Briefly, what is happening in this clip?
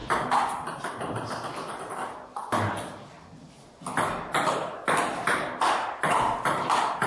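Table tennis rallies.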